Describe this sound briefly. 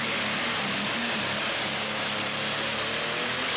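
Alcohol light super stock pulling tractor's methanol engine revving at the line.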